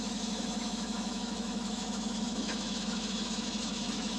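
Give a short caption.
Old dump truck's engine running steadily while its box is raised.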